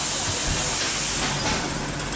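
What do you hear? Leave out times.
Loud, steady hiss and low hum of industrial machinery at a pneumatic high-frequency welding press.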